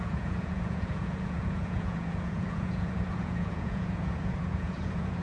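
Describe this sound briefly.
Diesel-electric locomotive idling at a standstill, a steady low hum.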